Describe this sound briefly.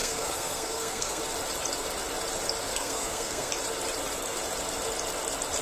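Baozi (meat-filled buns) deep-frying in hot oil: a faint, steady sizzle with scattered small pops and crackles.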